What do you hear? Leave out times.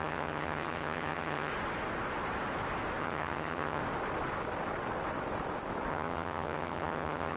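Wind rushing over the onboard camera of a Mini Talon RC plane in flight, with the faint steady tone of its Sunnysky 2212 brushless motor and propeller underneath.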